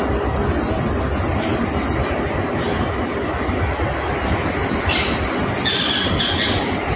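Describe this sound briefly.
Wild birds calling outdoors.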